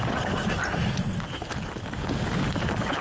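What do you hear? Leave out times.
Mountain bike ride noise on rock slabs: tyres rolling and scrubbing on rock, the bike rattling and clicking over bumps, with wind rumbling on the microphone.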